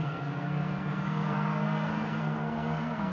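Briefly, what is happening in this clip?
Several Fiat Seicento rallycross cars racing, their engines revving up and falling back through gear changes, with tyres skidding on the loose surface.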